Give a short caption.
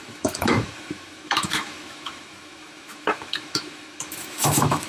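Kitchen items being handled and set down on a counter: scattered sharp clicks and knocks.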